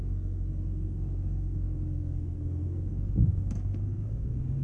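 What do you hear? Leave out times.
BMW E39 5 Series engine and road noise heard from inside the cabin: a steady low hum.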